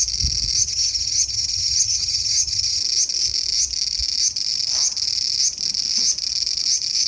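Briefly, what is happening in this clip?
Cicada singing in a tree.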